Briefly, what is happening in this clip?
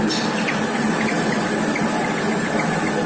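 A steady, even hiss with a faint low hum underneath and a couple of faint ticks: the kitchen's background noise beside a gas stove, with no distinct sound from the oil being poured.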